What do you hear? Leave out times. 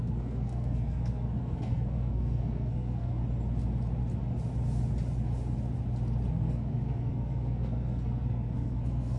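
Interior running noise of an N700 series Large A Shinkansen train rolling slowly alongside a station platform: a steady low hum.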